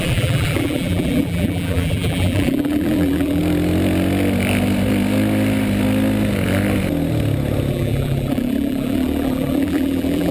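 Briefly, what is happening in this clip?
Yamaha Warrior 350 quad's single-cylinder four-stroke engine running hard under throttle, its pitch climbing and dropping back again and again as the rider accelerates, shifts and backs off.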